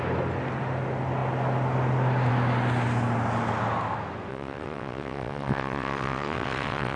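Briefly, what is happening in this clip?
Four-engine turboprop military transports of the C-130 Hercules type flying past in a pair: a steady propeller drone with a low hum. The sound swells and fades several times as the aircraft pass.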